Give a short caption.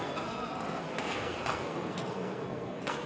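Badminton hall ambience: scattered sharp racket-on-shuttlecock hits from play on the courts, with a brief squeak of a shoe on the court floor early on, all ringing in a large echoing hall.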